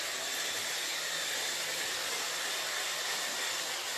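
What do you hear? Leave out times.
Handheld electric mixer running at a steady speed, its wire whisks beating pancake batter of flour, eggs and sugar in a bowl, with a constant motor hum.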